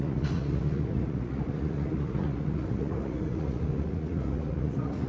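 Steady low rumble of an underground metro station, with a sharp click about half a second in and a fainter one near the end.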